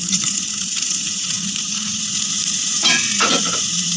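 Grated beetroot sizzling as it lands in sunflower oil in a frying pan: a steady frying hiss, with two short sharp sounds about three seconds in.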